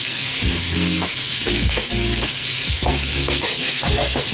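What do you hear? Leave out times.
Carrot slices and garlic frying in melted butter in an aluminium pan: a steady sizzle.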